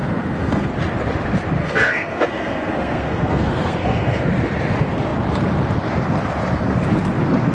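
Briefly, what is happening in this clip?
Wind buffeting the microphone over the steady rush of an E scow sailing.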